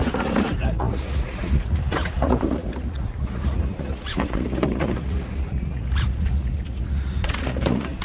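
Outdoor rumble, like wind buffeting the microphone, runs throughout, with indistinct voices and scattered short knocks.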